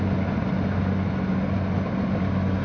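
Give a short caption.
Kubota rice combine harvester's diesel engine running steadily while harvesting, a constant low drone with a regular pulse.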